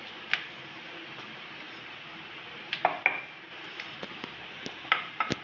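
A wooden rolling pin rolling out a ball of chapati dough on a floured granite counter, with a few sharp knocks and clacks of the pin against the stone, mostly in the second half, over a steady hiss.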